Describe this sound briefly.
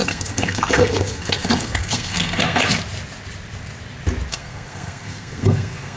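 Wet foam sponges squeezed and pressed by hands in nitrile gloves in a stainless steel sink, squelching, with water crackling and dripping as it is pressed out.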